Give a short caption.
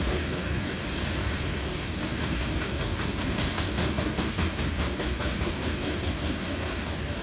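Coal train's freight cars rolling past on steel rails: a steady rumble with wheels clicking over the rail joints again and again.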